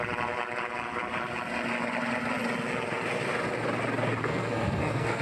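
Sikorsky S-76 helicopter flying low overhead, its turbines and rotors making a loud, steady pitched drone. Near the end a gust of rotor downwash buffets the microphone.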